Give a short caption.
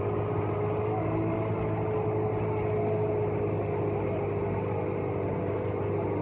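Motorboat engine running at a steady speed, with voices under it.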